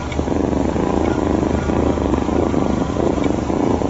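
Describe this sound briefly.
Nine-week-old tabby kitten purring continuously.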